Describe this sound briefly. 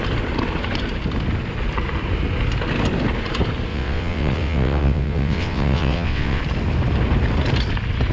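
Wind buffeting a GoPro microphone on a mountain bike riding downhill, over the steady rumble of tyres on the trail. Short knocks and rattles come through now and then.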